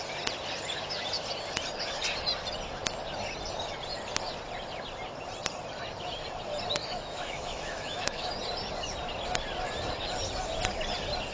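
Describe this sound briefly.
Outdoor bird chorus: many birds chirping and calling at once over a steady background haze.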